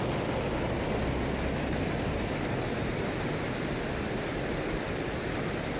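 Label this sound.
river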